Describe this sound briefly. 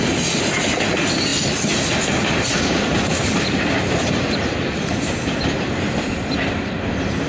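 Pacific National grain hopper wagons of a freight train rolling past close by: a steady steel-wheel rumble with rhythmic clicking as wheels cross the rail joints.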